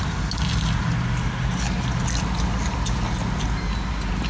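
A person chewing a mouthful of breaded fish sandwich, with small wet mouth clicks scattered through, over a steady low hum.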